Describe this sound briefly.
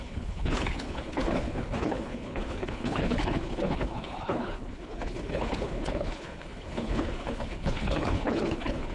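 Mountain bike riding down a rough dirt trail: tyres rumbling over the ground and the bike rattling, with frequent knocks over bumps.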